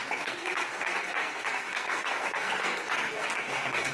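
Audience applauding: many people clapping hands in a dense, steady patter.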